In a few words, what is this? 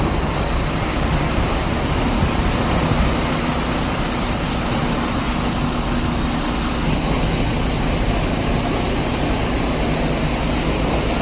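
truck engine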